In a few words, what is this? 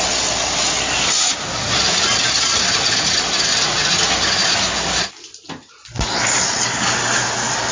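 pressure washer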